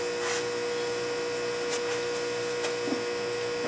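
Steady electrical mains hum with one clear, steady mid-pitched tone over faint background noise, and a few faint, brief soft sounds.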